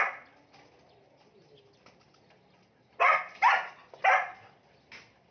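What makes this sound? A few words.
pigeon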